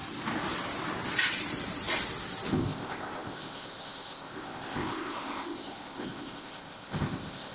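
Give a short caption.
Nursery pot (seedling tray) making machine running.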